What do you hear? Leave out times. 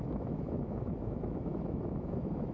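Triumph Tiger motorcycle cruising at a steady pace: a continuous rumble of engine, road and wind noise on the bike's microphone, with a faint steady high whistle above it.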